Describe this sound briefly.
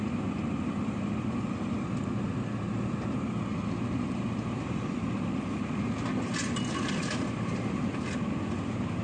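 JCB backhoe loader's diesel engine running steadily under load while digging and loading gravel.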